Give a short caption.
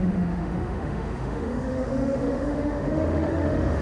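Audi TT RS Roadster's turbocharged five-cylinder engine running and revving as the car approaches down a street, its pitch rising and falling several times.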